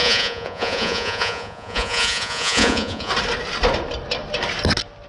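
Climbing an aluminium extension ladder: scuffing, rubbing and knocking of boots and hands on the metal rungs and rails, with a sharp knock about four and a half seconds in.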